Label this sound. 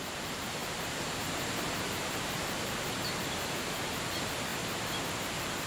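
waterfall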